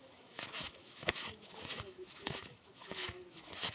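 Freshly opened Magic: The Gathering trading cards being flipped through one by one in the hand, a few sharp card flicks between soft sliding rustles.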